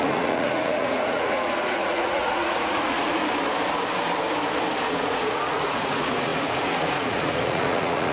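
A field of dirt late model race cars racing on a dirt oval, their V8 engines running hard in a loud, steady drone whose pitch wavers up and down as the cars go through the turns.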